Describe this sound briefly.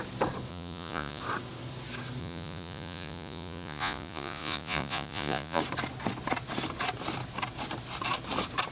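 Hand snips cutting chipboard: irregular crunching snips with the board rustling and flexing as it is trimmed.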